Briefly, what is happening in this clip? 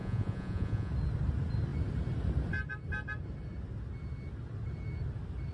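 Dense scooter and car traffic heard from a moving motorbike: a steady low rumble of engines and road noise, with short horn toots.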